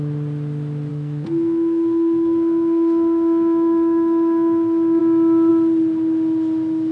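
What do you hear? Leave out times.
Clarinet playing long, soft held notes with a very pure tone.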